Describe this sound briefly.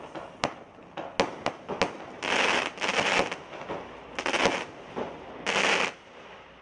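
Evolution Fireworks 'Detonation' 12-shot barrage cake firing: a rapid series of sharp bangs, each trailed by crackling hiss.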